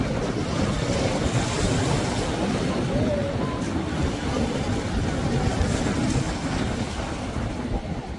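Wind buffeting the microphone over rushing waves and the low, steady running of a large motor yacht's engines as it passes close by.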